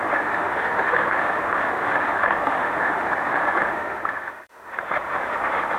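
Lapierre mountain bike rattling over a rough, leaf-covered trail: a steady rushing noise full of small knocks and clatters. It cuts out for a moment about four seconds in.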